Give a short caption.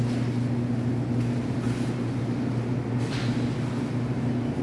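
Steady low electrical hum of a supermarket's refrigerated display freezers.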